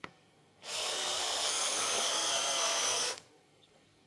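Cordless drill boring a split-point metal twist drill bit into cast iron held in a vice: a steady high whine from about a second in, running for about two and a half seconds and stopping abruptly. A couple of short clicks come just before it starts.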